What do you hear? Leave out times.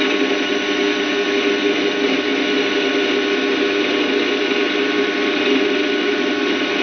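Warco WM180 mini metal lathe running steadily at about 750 rpm, a steady machine whine, while a CCGT carbide insert takes a facing cut on a mild steel bar.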